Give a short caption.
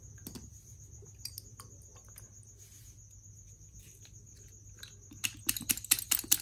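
Clear slime mixed with makeup being kneaded and squeezed by hand, giving rapid wet clicks and pops in dense clusters.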